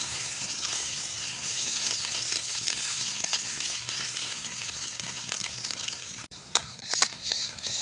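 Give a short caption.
Sausages sizzling and frying in a steel pan over a wood fire, a steady dense hiss.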